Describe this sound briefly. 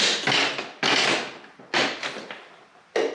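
Metal hand tools and wrenches clanking and clattering while being handled and picked through in a tool tray: about a dozen sharp, irregular knocks.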